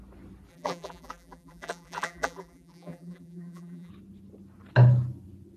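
A cluster of short, sharp clicks and taps, like keys or a mouse on a desk, then one louder dull thud about four and a half seconds in, over a faint steady electrical hum.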